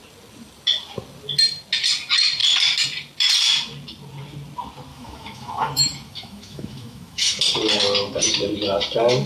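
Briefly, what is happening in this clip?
Metal snap hooks and carabiners on a fall-arrest harness and rope lanyard clinking and jingling against each other as they are handled, in irregular clusters of short clinks.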